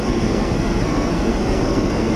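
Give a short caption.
Vehicle cruising at a steady speed on a highway: a steady low engine hum with road and tyre noise, unchanging throughout.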